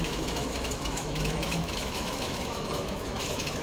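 Electric motor of a stand-on airport tow tractor whirring close by, over the steady murmur of a busy terminal crowd.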